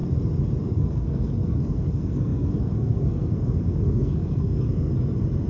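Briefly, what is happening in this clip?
Steady low rumble of cabin noise inside an Airbus A220-300 jet airliner, its geared turbofan engines running at an even, unchanging level.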